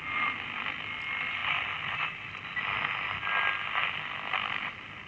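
Small transistor AM medium-wave radio's speaker giving a thin, tinny, steady hiss of static with a few faint short whistles and crackles: the hiss of a receiver between stations or on a weak signal.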